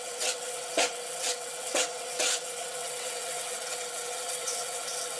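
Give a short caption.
Arc welding on a steel-tube frame.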